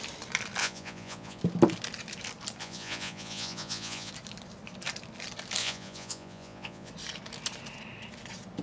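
Plastic wrapping crinkling and tearing, with scattered small clicks, as a toy's blister packaging is unwrapped by hand.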